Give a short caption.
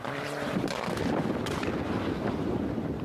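Rally car driven hard on a snowy stage, its engine noise mixed with heavy wind rumble on the microphone.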